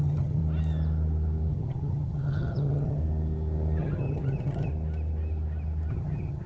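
Small boat's motor running with a steady low hum, with birds calling over it in short chirps.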